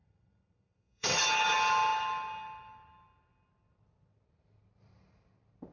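A single EVO10 air pistol shot about a second in: a sudden sharp report followed by a metallic ringing that fades away over about two seconds. Near the end, a short knock as the pistol is set down on the bench.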